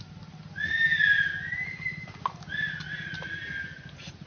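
Two long whistled notes, each lasting over a second, with a short gap between them; the first rises slightly in pitch near its end. A few faint clicks fall between and after them.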